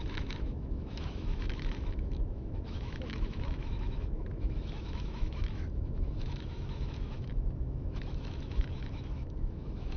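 Wind and water noise aboard a small open boat. A steady low rumble of wind on the microphone, with a hiss that comes and goes every second or two.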